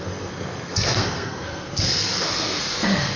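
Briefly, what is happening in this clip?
Pneumatic jar-filling machine cycling.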